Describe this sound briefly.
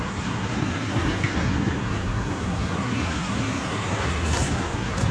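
LVS-86K-M articulated tram rolling slowly over snow-covered track: a steady low rumble with a hiss over it, growing slightly louder as it comes closer.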